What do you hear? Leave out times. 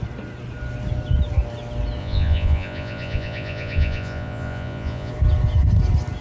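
Wild birds chirping and singing.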